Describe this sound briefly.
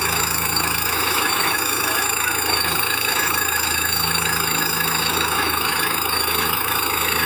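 Borewell drilling rig running: a steady, loud engine drone with a slow low throb.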